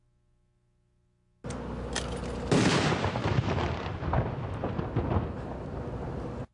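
Consumer firework going off: a loud noise starts suddenly about one and a half seconds in, with a loud bang about a second later. Sharp pops and crackling follow for about four seconds, then the sound cuts off abruptly.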